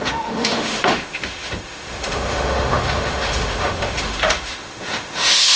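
Wardrobe drawers pushed shut, a thump and then a sharp click. A sliding wardrobe door then rolls along its track with a low rumble and knocks to a stop, followed near the end by a brief swishing hiss.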